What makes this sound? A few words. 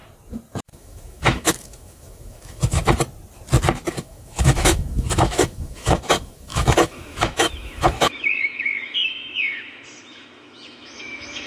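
knife chopping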